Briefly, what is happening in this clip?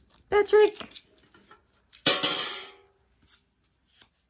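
Vinyl lettering being rubbed down onto a metal bucket through its transfer tape.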